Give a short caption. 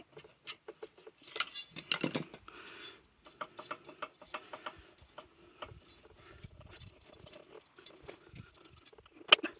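Steel hand tools clinking, rattling and knocking against a jammed Tomos moped clutch hub on its crankshaft as it is struck to jolt it free.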